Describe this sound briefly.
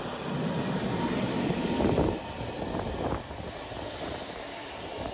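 Passenger train rolling past on the rails, a steady rumble and hiss of wheels and coaches with a few short knocks, mixed with wind buffeting the microphone.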